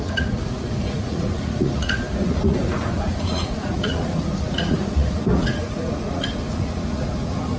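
Metal spoon clinking against the rim of a small stainless steel sauce pot, a short ringing tick roughly every second, over a steady faint sizzle. Two duller thumps, the loudest sounds, come about two and a half and five and a half seconds in.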